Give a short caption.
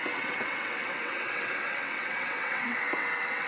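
Sunbeam electric hand mixer running steadily with its beaters in stiff dough in a stainless steel bowl: a motor whine that wavers slightly in pitch.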